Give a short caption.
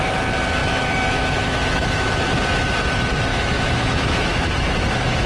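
Cantek rotary milling planer running, its rotary cutterhead cutting stock: a steady, loud mechanical noise with a high, steady whine through it.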